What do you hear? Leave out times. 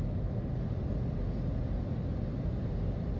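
Steady roar of jet engines and rushing air heard inside an airliner's cabin on its descent to land.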